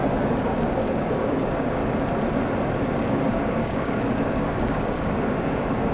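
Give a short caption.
Steady road and engine noise of a moving car, heard from inside the cabin.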